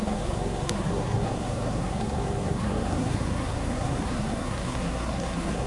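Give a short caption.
A motor vehicle's engine running steadily with a low hum.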